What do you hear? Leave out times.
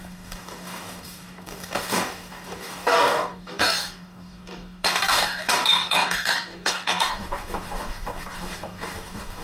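Ceramic plates and cutlery clinking and clattering as dishes are gathered and stacked.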